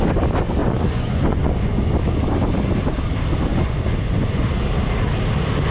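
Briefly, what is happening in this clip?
Wind rushing over an action camera's microphone on a moving motorbike, with the engine running steadily underneath.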